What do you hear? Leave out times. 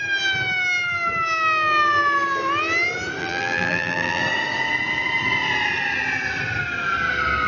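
Fire truck siren coming closer.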